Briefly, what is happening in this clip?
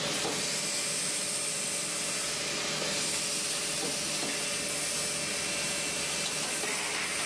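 Wire mesh welding machine running in the workshop: a steady hiss with a faint hum and a few scattered light clicks.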